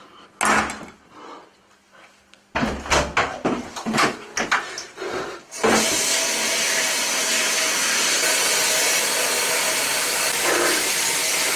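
Water running from a tap into a bathroom sink, a steady hiss for about seven seconds that cuts off suddenly. Before it, a sharp knock about half a second in, then a run of knocks and clatter.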